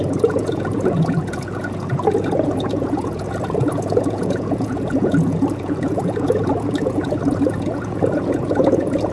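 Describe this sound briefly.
Pond water sloshing and splashing as a crowd of koi churns at the surface, an even, irregular water sound with no pause.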